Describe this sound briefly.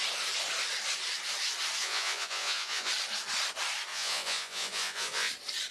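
A painted window sill is hand-sanded with a sheet of sandpaper in quick back-and-forth rubbing strokes.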